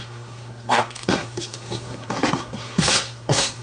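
Handling noise from a rifle stock being picked up and cleared of drill shavings: a series of about six short knocks, rubs and puffs spread over four seconds, over a steady low hum.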